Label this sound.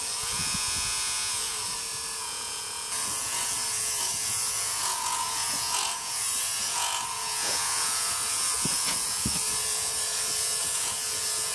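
sheep clipper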